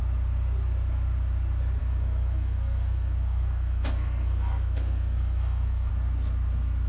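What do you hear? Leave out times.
An engine running steadily at idle, a constant low drone.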